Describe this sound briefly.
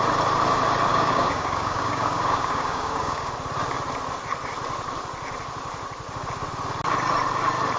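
TVS Apache RTR 200's single-cylinder engine running as the motorcycle is ridden, heard over steady rushing noise.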